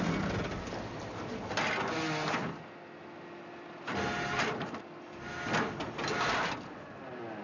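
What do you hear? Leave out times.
Excavator engine and hydraulics whirring, broken by repeated loud crashes and crunching as the bucket smashes and lifts a bus bench.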